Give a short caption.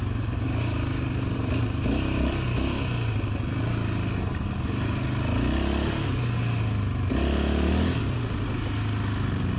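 Yamaha Raptor 700 quad's single-cylinder four-stroke engine running under way, its pitch rising and falling several times as the throttle is opened and closed, with steadier stretches between.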